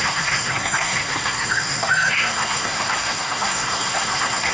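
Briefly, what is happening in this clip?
Night-time nature ambience of insects and frogs. A steady high-pitched insect trill runs throughout, with many short chirps scattered through it. It starts and stops abruptly.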